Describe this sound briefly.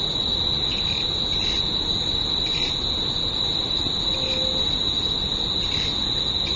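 Tropical rainforest insect chorus.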